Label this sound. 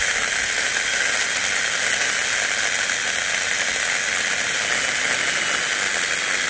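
chainsaw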